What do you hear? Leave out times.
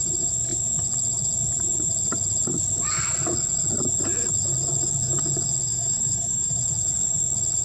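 Insects calling: one steady high-pitched whine, with a softer pulsing trill below it.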